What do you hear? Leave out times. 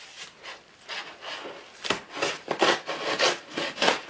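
Scissors slitting the packing tape on a cardboard shipping box.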